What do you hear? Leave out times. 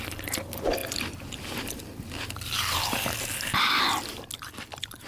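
A person slurping instant noodles in chicken soup and chewing them wetly.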